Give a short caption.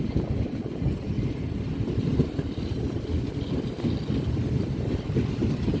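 Awam Express passenger train rolling into a station: a steady rumble of the coaches with the clickety-clack of wheels over rail joints and points.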